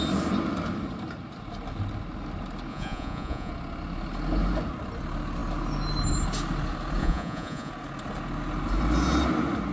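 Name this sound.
garbage truck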